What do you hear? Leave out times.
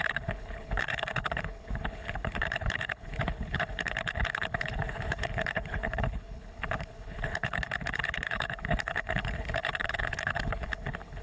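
Toyota Tacoma pickup rolling along a gravel track, picked up close to its front tyre: a steady rumble of tyre and road noise with many small crackles from the gravel.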